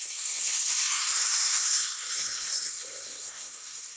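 Steak searing as it is laid into a hot cast iron skillet: a loud sizzle that starts suddenly as the meat goes down and eases off after about two seconds.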